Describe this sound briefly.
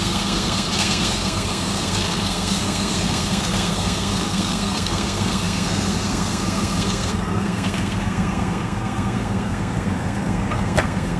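Pressure washer running: a steady motor hum under the hiss of water spray as a dirty mower deck and engine are washed down.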